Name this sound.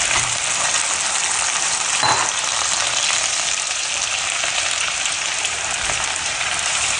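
frying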